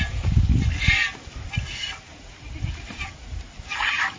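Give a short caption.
Goat being milked by hand.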